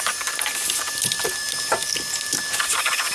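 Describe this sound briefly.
Irregular knocks, scrapes and clatter of debris being cleared out of a boat hull by hand, over a steady high-pitched whine.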